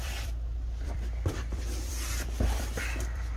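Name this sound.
packages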